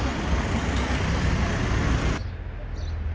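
Village street ambience, mostly car traffic noise with a steady low rumble. It cuts off abruptly about two-thirds of the way in, giving way to a quieter background with a few short bird chirps.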